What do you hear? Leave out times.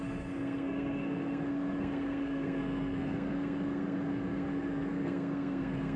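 Tractor engine running steadily at a constant pitch while the tractor drives with a round bale on its front loader.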